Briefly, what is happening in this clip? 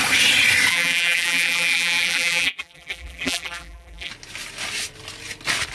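Kitchen tap water running steadily over raw chicken wings as they are rinsed by hand.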